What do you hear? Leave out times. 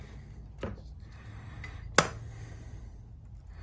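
Hands handling a small plastic circuit breaker and its wires: soft rustling of fingers and wire, with a few sharp plastic clicks.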